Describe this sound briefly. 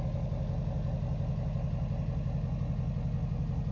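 LBZ Duramax 6.6-litre V8 turbodiesel idling steadily through a 5-inch straight-pipe exhaust.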